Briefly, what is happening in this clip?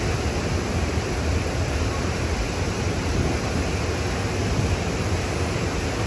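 Wind buffeting the microphone over the steady rush of a car ferry's wake churning behind the stern, with a brief lull late on.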